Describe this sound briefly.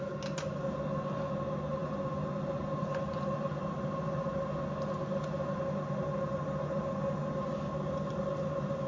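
Shrimp in butter and 7 Up bubbling in a pot.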